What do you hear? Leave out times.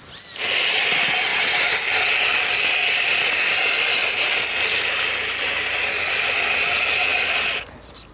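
Electric motor and geared drivetrain of an RC scale crawler truck running as it crawls over mud and rocks, with a steady high-pitched whine.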